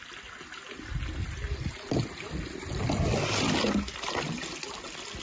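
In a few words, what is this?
water splashing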